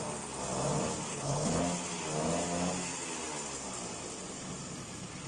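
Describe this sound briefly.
BT80 80cc two-stroke motorized bicycle engine running on its first run.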